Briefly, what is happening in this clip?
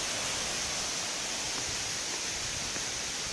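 Waterfall's cascading water rushing steadily: an even, unbroken noise that does not change.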